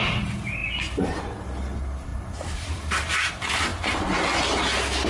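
Hand work on a pickup's front sway bar bushing and bracket: a sharp metal click, a few lighter knocks, then scraping and rubbing as parts are handled.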